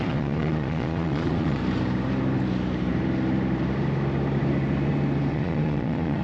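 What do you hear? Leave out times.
Snowmobile engine heard from the rider's seat, running steadily along a trail.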